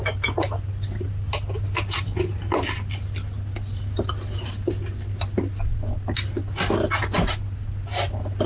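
Soft, scattered clicks and taps of eating and drinking: gulps and handling of a plastic sports-drink bottle, then a fork working in a foam takeout tray, with chewing. The sharpest tap comes about two and a half seconds in.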